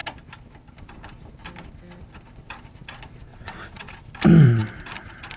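Light, irregular clicking and ticking of a wireless card's screw-on antenna being turned by hand onto its threaded connector on the metal card bracket. A brief louder sound comes about four and a half seconds in.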